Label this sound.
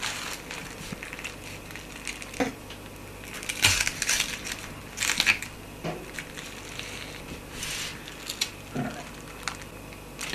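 cabbage leaves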